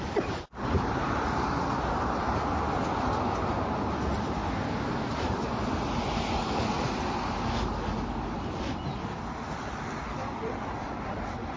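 Steady city street noise: traffic on a wet road. The sound cuts out abruptly for an instant about a second in.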